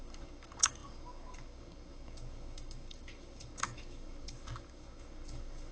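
Computer mouse buttons clicking quietly a few times, with two sharper clicks about a second in and near four seconds in, over a faint steady hum.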